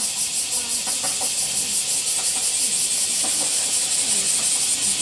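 A chorus of cicadas shrilling in steady pulses, about five a second. Under it, the diesel railcar's engine runs faintly as it approaches.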